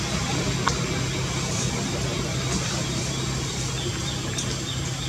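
A steady low hum, with a quick run of faint high chirps a little past the middle.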